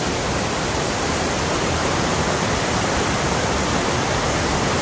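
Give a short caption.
Steady rushing of a mountain stream's water.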